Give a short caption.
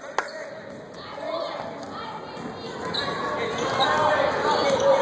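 Basketball game sounds in a large echoing gym: a basketball bouncing on the hardwood court.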